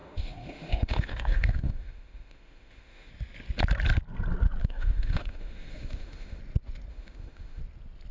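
Seawater sloshing and splashing against a waterproof action camera held at the surface in small waves. Loud gushes, as water washes over the housing, come about one to one and a half seconds in and again about four seconds in, with rougher sloshing between and after.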